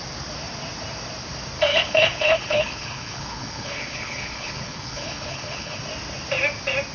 Taomi Ln., Puli Township - Early morning
Early morning, Frog calls, Dogs barking
Zoom H2n MS+XY